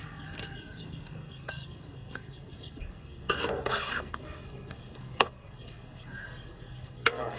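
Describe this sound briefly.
Chickens clucking.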